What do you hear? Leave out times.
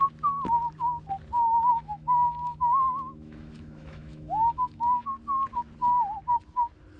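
A person whistling a tune in two phrases.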